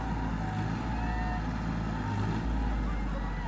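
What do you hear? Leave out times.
Tractor engine running steadily under load, pulling against a team of men hauling on a rope in a tug of war, with distant voices shouting over it.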